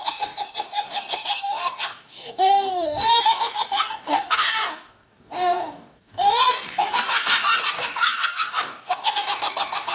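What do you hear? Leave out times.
Baby laughing hysterically.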